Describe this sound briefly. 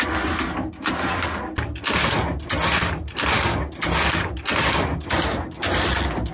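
Hand-operated flatbed knitting machine.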